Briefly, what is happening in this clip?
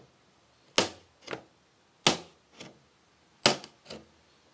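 A wooden skewer punching holes in plastic wrap stretched tight over a plastic container.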